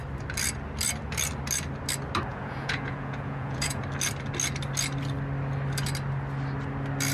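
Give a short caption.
Socket ratchet clicking in quick runs as it backs out the already-loosened 18 mm brake caliper bolts. A steady low hum runs underneath.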